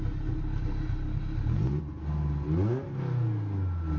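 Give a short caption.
Turbocharged Honda Prelude four-cylinder engine idling, heard from inside the cabin.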